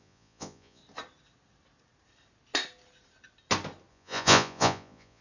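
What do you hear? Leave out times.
Metal hand tools and valve-train parts clicking and clinking while valve springs, collars and keepers are fitted into a Harley-Davidson panhead cylinder head. The clicks come singly at uneven intervals.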